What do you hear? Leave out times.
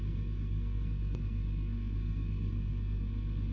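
Caterpillar tractor's diesel engine, heard from inside the cab, running steadily.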